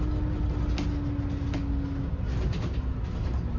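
Scania DC09 five-cylinder diesel engine of a Scania K280CB bus running with a steady low rumble. Over it a steady whine sags slightly in pitch and dies away about halfway through, and a lower whine comes in near the end. Two sharp clicks come about a half and one and a half seconds in.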